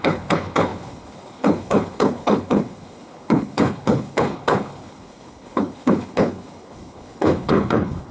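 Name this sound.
hammer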